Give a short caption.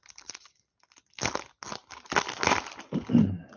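Foil wrapper of an Upper Deck hockey card pack crinkling in the hands.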